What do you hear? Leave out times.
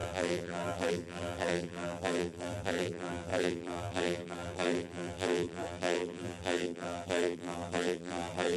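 A circle of men performing a Sufi hadra, chanting the dhikr together in a fast, even rhythm.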